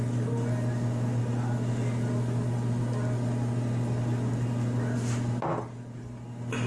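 A steady low hum, broken by a sharp click about five and a half seconds in, after which the hum drops out for about a second and then comes back.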